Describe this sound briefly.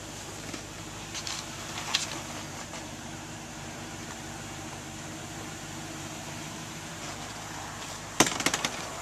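A steady low mechanical hum with several sharp clicks and knocks over it.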